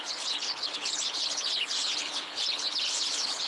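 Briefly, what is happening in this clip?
A flock of house sparrows chirping: many short, high chirps overlapping without a pause.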